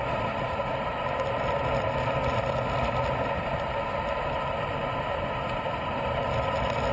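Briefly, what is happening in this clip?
Steady rush of wind on a bicycle-mounted camera's microphone, with tyre and road noise from the moving bike.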